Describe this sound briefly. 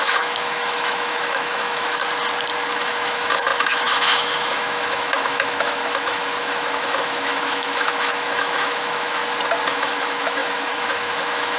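A hand carving tool scraping and nicking a thin wooden tongue depressor in short, scattered strokes.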